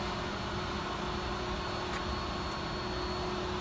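Steady machine hum with a low rumble, holding two fixed tones throughout, with one faint tick about halfway through.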